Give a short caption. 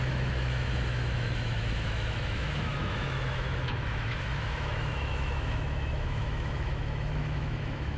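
1987 Kenworth C500 dump truck's CAT 3406B inline-six diesel running steadily at low revs as the truck creeps along.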